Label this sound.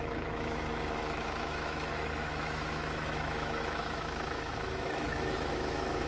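helicopter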